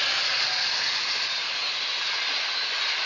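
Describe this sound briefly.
Passenger train coaches rushing past at speed: a steady, hissing roar of wheels on rails.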